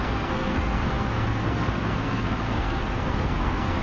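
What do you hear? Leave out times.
Volcanic gases jetting out of a glowing fumarole vent: a loud, steady rushing noise that is heaviest at the low end.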